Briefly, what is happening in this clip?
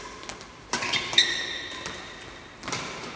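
Badminton rackets hitting a shuttlecock back and forth in a doubles rally: about six sharp hits at uneven spacing, some with a short ring after them, echoing in a large hall.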